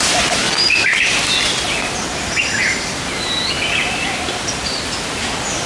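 Oriental magpie-robin singing: a string of short, varied whistled notes, the loudest about a second in, over faint background hiss.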